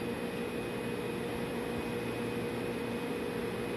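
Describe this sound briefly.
Steady hum of running machinery with a constant tone.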